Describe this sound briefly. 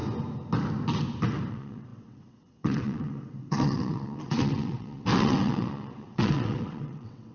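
Basketball bouncing on a hardwood gym floor.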